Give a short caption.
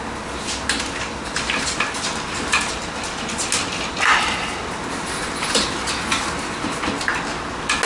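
Hard plastic parts of a 1/6-scale ED-209 figure clicking and knocking as its cannon arms are handled and fitted onto the body.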